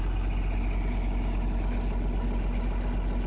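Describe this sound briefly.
John Deere 4440 tractor's turbocharged six-cylinder diesel engine idling steadily, heard from inside the cab.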